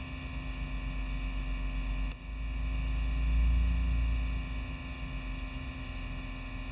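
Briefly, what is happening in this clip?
Fog mist nozzle spraying water without a break: a steady hiss over a low, steady machine hum.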